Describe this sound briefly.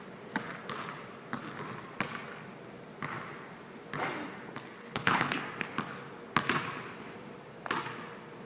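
A basketball being dribbled on an indoor court: sharp bounces, some in quick runs and some on their own, each echoing in a large hall.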